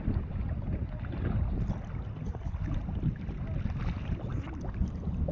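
Sea water sloshing and splashing close to a camera held at the surface, with irregular splashes from snorkelers swimming and kicking fins.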